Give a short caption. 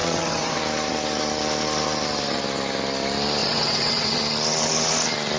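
Grass cutter's small engine running steadily, its pitch rising and falling a little as the throttle varies.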